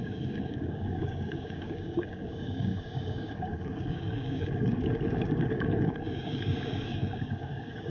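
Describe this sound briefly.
Muffled underwater noise heard through a dive camera's housing: a continuous low churning rumble with gurgling bubbles, of the kind a scuba diver's regulator sends out.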